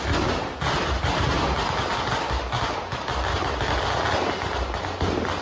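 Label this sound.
firecrackers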